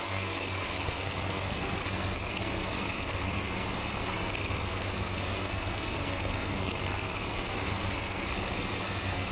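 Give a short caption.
Multirotor drone's electric motors and propellers running steadily, heard through the drone's own onboard camera, with a strong low hum over a broad whirring noise.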